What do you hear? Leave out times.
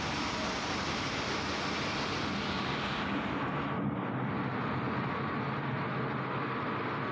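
Plastic agglomerator running loud and steady as it churns fishing-net scrap.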